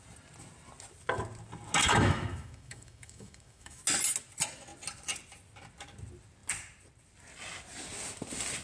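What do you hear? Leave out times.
Scattered metal clanks and knocks as a replacement CV axle shaft is worked and guided into place from under the car, with light rustling between.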